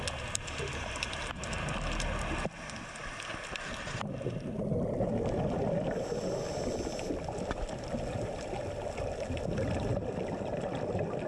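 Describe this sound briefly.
Underwater camera sound.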